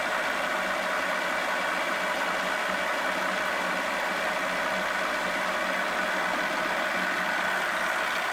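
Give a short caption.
Small milling machine running, its drill bit boring a hole into an aluminium block.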